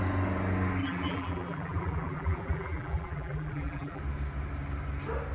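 A steady low hum throughout, with a dog giving two short rising whimpers near the end.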